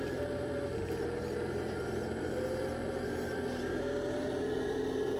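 Radio-controlled scale construction machinery running: a steady mechanical hum with faint whining tones that drift slightly up and down, growing a little louder near the end.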